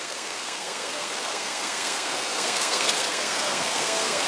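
Steady rushing of a rocky mountain stream flowing over stones.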